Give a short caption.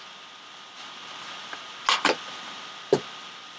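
Hands handling and opening a cardboard trading-card box: scattered sharp clicks and taps of card stock.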